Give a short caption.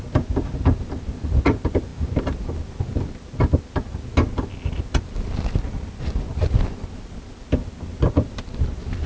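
Screwdriver turning the screw of a metal hose clamp to tighten it on a dishwasher drain hose: a run of irregular small clicks and taps with hand-handling rustle.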